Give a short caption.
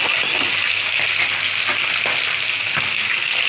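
Potatoes, onion and a fish head frying in oil in a metal wok, a steady sizzle, with scattered clicks and knocks from a metal spatula against the pan.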